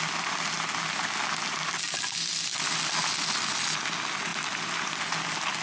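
Fish pieces sizzling hard in a very hot enamelled cast-iron pot, the crackling sizzle of a jue jue fish pot cooked dry with no water and little oil. The sizzle swells louder for about two seconds, starting one and a half seconds in.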